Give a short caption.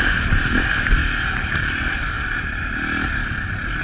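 KTM dirt bike engine running hard while riding a gravel track, with wind on the microphone and a few knocks from bumps.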